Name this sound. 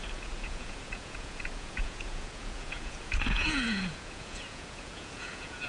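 wind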